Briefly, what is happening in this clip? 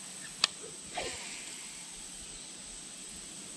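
Steady high-pitched insect buzzing, like crickets or cicadas.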